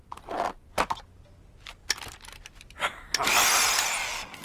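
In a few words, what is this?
drill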